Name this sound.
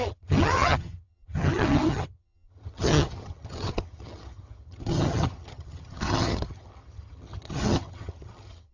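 zipper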